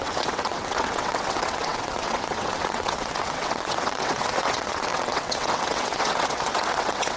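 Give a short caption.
Steady rain falling on wet asphalt, with many small drop ticks.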